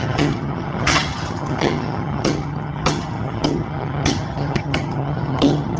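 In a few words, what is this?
mallet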